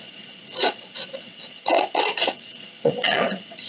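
Scissors cutting a wedge out of a paper plate: several separate snips, with paper scraping between them, the loudest near the end.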